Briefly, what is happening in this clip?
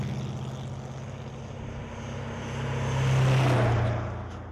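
A caravan of rat rods, old rusty trucks rebuilt as hot rods, driving past one after another on a highway.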